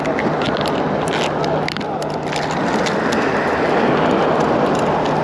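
Light clicks and rustles of hands untangling a mackerel feather rig, with line, small swivels and beads knocking together, mostly in the first half. Underneath is a steady wash of outdoor background noise that swells a little towards the middle.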